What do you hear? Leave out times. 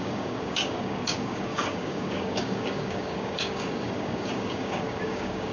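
Eating sounds of a man chewing roasted mutton pieces and picking them off the plate by hand: about a dozen short, sharp clicks and smacks at irregular intervals over a faint steady hiss.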